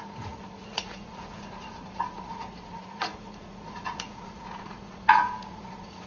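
Sparse light metallic clicks and clinks of a coil spring and a hook tool against stuffing-box scraper ring segments as the spring ends are hooked together. The loudest clink, with a brief ring, comes a little past four and a half seconds in.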